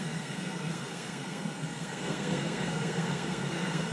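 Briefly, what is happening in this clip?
Ocean surf breaking on shoreline rocks.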